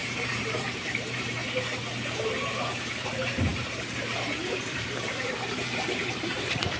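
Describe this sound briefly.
Water trickling steadily into a garden fish pond.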